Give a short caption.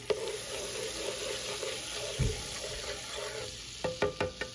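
Butter and minced garlic sizzling in a nonstick frying pan while a spoon stirs and scrapes, with clicks and knocks of the spoon against the pan.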